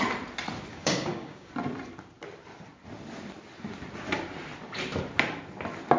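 Nylon sports bag being handled and packed: fabric rustling, with several separate knocks and clicks as things are set down on the wooden desk.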